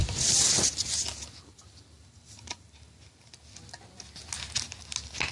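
Tape and plastic packaging on a guitar pick tin being pulled and torn: a short tearing rustle at the start, then quieter rustling with a few sharp clicks as the wrapped tin is handled.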